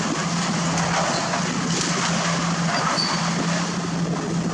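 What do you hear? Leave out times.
Hydraulic excavator's diesel engine running steadily under load while its bucket tears into the building, with continual crunching, scraping and clattering of sheet metal and debris.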